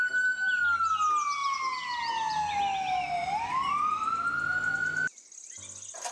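Ambulance siren sounding a slow wail: the pitch rises, falls slowly for about three seconds, then climbs again. It cuts off suddenly about four and a half seconds in.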